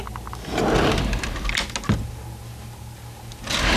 Sound effects > Objects / House appliances
Wood Drawer Opens and closes
Drawer, Close, Open